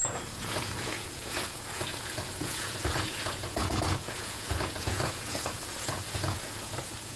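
Ground beef sizzling in a frying pan while it is stirred with a wooden spoon: a steady frying sizzle under irregular scraping strokes, the loudest about four seconds in.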